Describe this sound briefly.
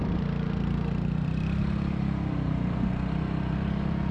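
Boat engine running steadily at a constant speed.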